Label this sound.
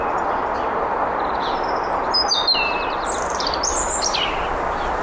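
bird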